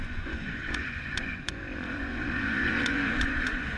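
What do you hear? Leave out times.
Motocross bike engine running hard, its pitch rising and falling again and again as the rider works the throttle, heard from a camera mounted on the bike, with a low wind rumble on the microphone.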